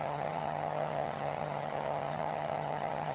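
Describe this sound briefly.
Harley-Davidson Street Glide Special's V-twin engine idling steadily through a Vance & Hines exhaust.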